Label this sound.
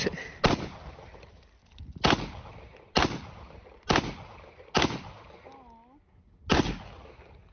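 pistol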